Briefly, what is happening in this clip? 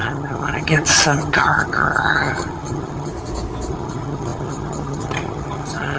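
Pastel pencil scratching on Pastelmat paper in quick, short, repeated strokes, faint.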